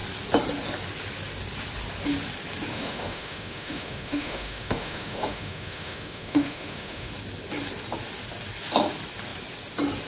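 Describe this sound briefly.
Shredded cabbage, capsicum and grated carrot sizzling in a metal kadhai while a steel spatula stirs and tosses them, scraping and clinking against the pan.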